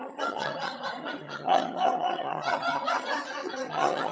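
Several people laughing and snickering over one another.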